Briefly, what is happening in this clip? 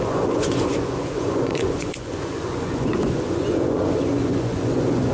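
Steady low background hum outdoors.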